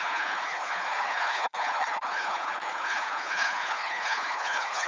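A large flock of geese, snow geese with some Canada geese among them, calling in a dense, continuous chorus of many overlapping short honks.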